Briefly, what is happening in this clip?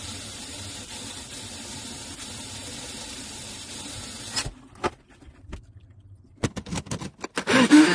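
A long, steady rushing noise. After it come a few clicks and clatters.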